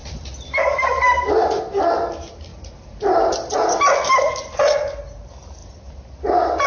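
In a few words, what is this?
dog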